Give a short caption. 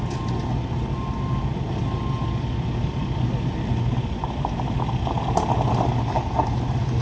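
Steady low engine rumble.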